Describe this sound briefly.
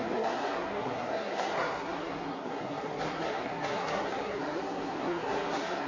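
Pullman Standard R46 subway train approaching through the tunnel and rolling into an underground station.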